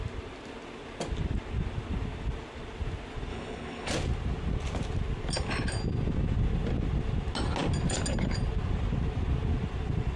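Steel drill bits and a chisel clinking against each other and the hard plastic carry case as they are handled and fitted into it, with several sharp metallic clinks and a quick cluster of them a little past the middle, over low handling bumps and rustling.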